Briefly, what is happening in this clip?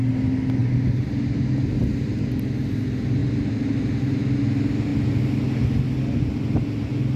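Rigid inflatable boat's engine running steadily at an even pitch.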